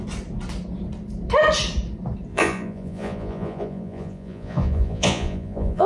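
Dog giving two short barks about a second apart, a little under one and a half seconds in, then one more short, sharper sound near the end.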